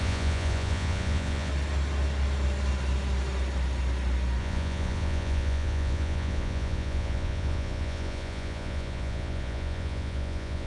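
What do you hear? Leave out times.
A large engine idling with a steady low rumble.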